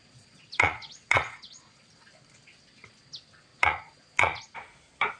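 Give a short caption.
Hammer blows on wood.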